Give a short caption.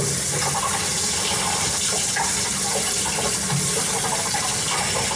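Kitchen faucet running steadily into the sink as paintbrushes are rinsed under the stream, with a few light knocks of brushes against the sink.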